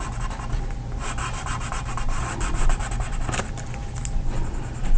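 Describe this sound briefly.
Coloured pencil scratching on white cardstock in back-and-forth shading strokes, coming in uneven spells with louder stretches now and then.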